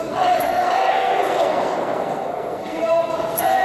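Loud, drawn-out shouting from people watching an amateur boxing bout: one long shout, then a shorter one near the end, over the thuds of the boxers' gloves and feet on the ring canvas.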